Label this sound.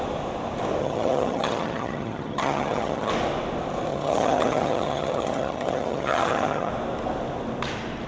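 skateboard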